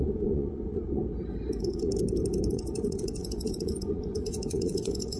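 Handling noise from a glass culture tube, its plastic slip cap and a wire inoculating loop: a run of fast, fine clicking starts about one and a half seconds in and lasts about three seconds, then comes back briefly near the end. A steady low hum sits underneath.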